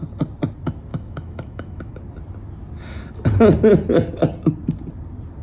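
A man laughing: a quick run of short laughs that fades, then a louder burst of laughter about three seconds in.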